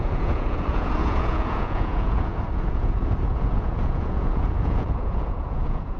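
Yamaha NMAX scooter moving at highway speed: a steady rush of wind on the microphone and road noise, heaviest in the low rumble, with no breaks or sudden events.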